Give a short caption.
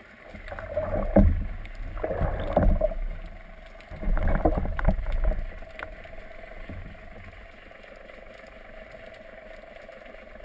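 Water rushing and sloshing against an underwater camera housing in several loud surges as a spearfisher swims and handles his catch, over a steady faint hum.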